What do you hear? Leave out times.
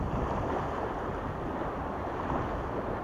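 Small sea waves washing and splashing against breakwater rocks, with wind buffeting the microphone in a steady low rumble.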